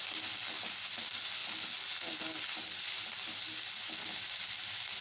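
Chopped cabbage, carrot, beans and chicken sizzling in a non-stick kadai on high flame while a wooden spatula stirs them, with a steady hiss and a few light knocks of the spatula against the pan.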